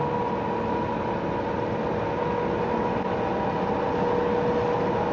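Zbrojovka BK-5 external cylindrical grinder running: a steady machine hum from its motors and hydraulic drive, with a couple of held tones. A faint click comes shortly after the start, as a control on the panel is set.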